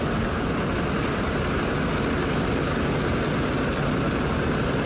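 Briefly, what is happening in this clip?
Standard TSC-513 combine harvester running steadily at close range while harvesting paddy, its engine and cutting and threshing machinery making a loud, even mechanical noise.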